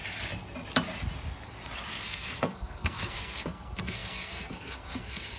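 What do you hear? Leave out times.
Gas burner of an Ooni Karu 12 pizza oven running with a steady low rumble, while a metal turning peel scrapes across the oven's baking stone to turn the pizza, with several sharp clicks as it knocks against the stone and oven mouth.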